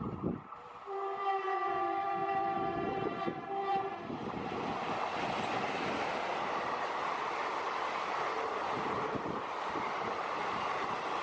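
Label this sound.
train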